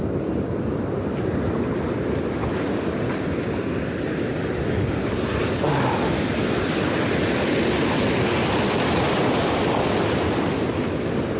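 Wind rumbling on the microphone over shallow surf washing in across sand, steady, a little louder from about halfway.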